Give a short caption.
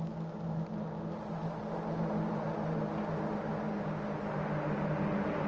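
Jet engines of a formation of de Havilland Vampire and Gloster Meteor fighters flying over: a continuous loud rush with whining tones that rise and fall in pitch as the aircraft pass.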